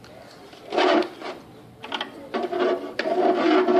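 Plastic wrestling action figures handled and pushed about in a toy ring, with a sharp burst about a second in and a run of uneven rubbing and scraping in the second half.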